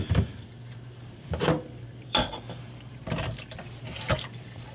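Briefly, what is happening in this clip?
Metal clanks and clicks from a dental pressure pot being handled in a stainless steel sink as its T-handle lid is screwed down.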